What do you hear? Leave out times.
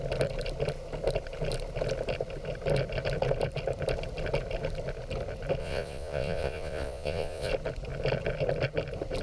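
Dog sled runners hissing and scraping over snow as two Siberian huskies pull the sled at a steady pace, with a crackling texture throughout.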